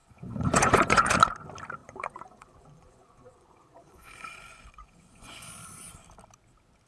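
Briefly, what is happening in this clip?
Scuba diver breathing through a regulator underwater.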